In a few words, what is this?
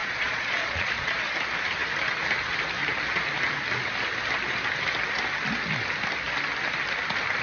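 audience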